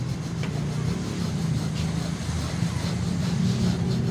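A steady low mechanical hum, like an engine running nearby, with light rubbing and handling noises from a motorcycle seat's bare foam pad being worked by hand.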